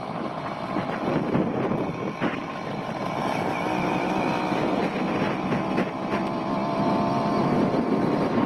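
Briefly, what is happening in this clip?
A 66cc two-stroke bicycle engine running under load while the bike is ridden.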